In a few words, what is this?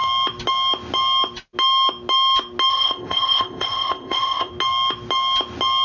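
phone alarm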